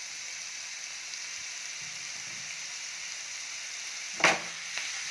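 Chopped vegetables sizzling steadily in ghee in a nonstick frying pan. About four and a half seconds in there is a single sharp clank as the pan is lifted off the burner, then the vegetables shift and rustle as the pan is tossed.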